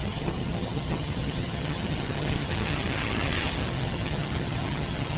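Rough storm sea surging and breaking against the shore while strong typhoon wind buffets the microphone.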